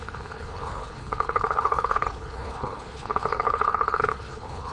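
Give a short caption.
A frog croaking over and over.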